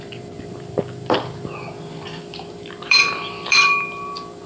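A plate clinking against something hard: a couple of light knocks, then two sharp clinks about half a second apart, each with a brief ringing tone.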